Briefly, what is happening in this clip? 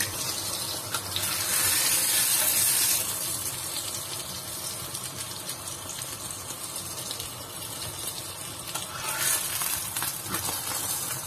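Raw-mince-stuffed paratha frying in oil on a tawa, with a steady sizzle that swells louder several times.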